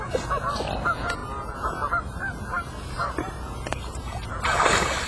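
Repeated short honking calls, several a second, with a burst of splashing water about four and a half seconds in.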